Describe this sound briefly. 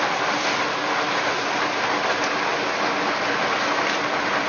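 Heavy rain pouring onto a flat concrete rooftop covered in standing water: a dense, steady hiss of drops hitting the water, with scattered sharper ticks of single drops.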